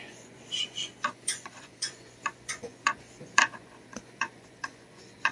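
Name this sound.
cat scratcher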